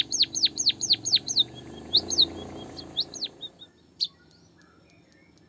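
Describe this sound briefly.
White-headed munia singing.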